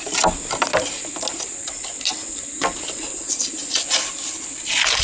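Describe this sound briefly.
Long-bladed knife chopping and scraping bark off a green log, the bark peeling away in strips.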